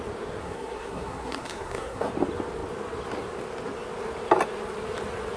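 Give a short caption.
Honeybee colony in an open hive giving a steady hum, with a few sharp clicks and knocks as a hive tool pries the next frame loose.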